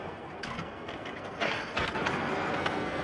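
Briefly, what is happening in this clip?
Sugar-cube boxing machine running: a dense mechanical clatter with many sharp clicks and knocks as it moves and fills cardboard boxes.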